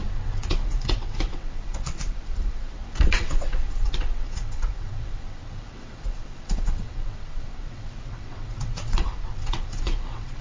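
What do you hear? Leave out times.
Computer keyboard keystrokes: scattered, irregular clicks over a low steady hum.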